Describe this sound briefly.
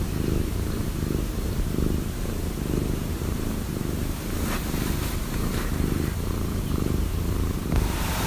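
Tortoiseshell cat purring steadily and rhythmically close to the microphone.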